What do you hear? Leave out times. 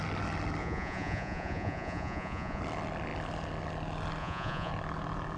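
ICON A5 amphibious plane's propeller engine running as the plane taxis across the water: a steady engine drone.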